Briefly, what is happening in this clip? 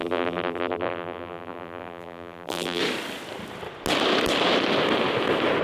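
A consumer fireworks fan battery (Rocket Fire Exklusiv) firing shot after shot.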